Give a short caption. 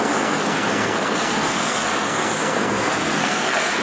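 Steady, even din of an indoor ice rink during a hockey game, with no single event standing out.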